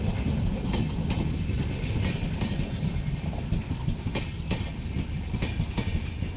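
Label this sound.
passenger train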